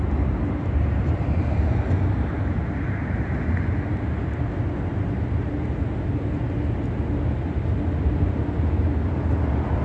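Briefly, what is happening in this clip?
Steady traffic noise on a city street: a continuous low rumble with a steady hum underneath.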